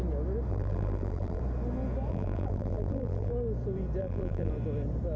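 Muffled talking over a loud, steady low rumble of street noise.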